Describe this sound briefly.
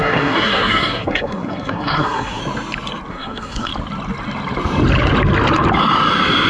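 Scuba regulator breathing heard underwater.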